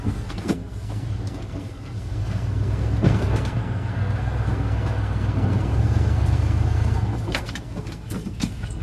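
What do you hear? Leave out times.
A truck engine running as the truck moves slowly through snow, its rumble rising and falling with load, with several sharp knocks along the way.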